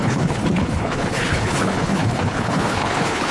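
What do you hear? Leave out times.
Wooden handcarts creaking and rattling as they are pushed over wet stone paving, with scattered footsteps and small knocks throughout.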